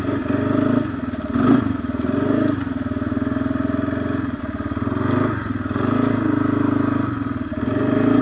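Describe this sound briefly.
Kawasaki Brute Force 300 ATV's single-cylinder four-stroke engine running while riding.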